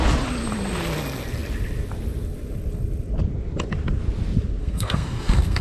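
Spinning rod cast: a swish, then line whirring off the spinning reel with a pitch that falls over about a second and a half. A few sharp clicks follow from the reel as the slack is wound in, over a steady low rumble.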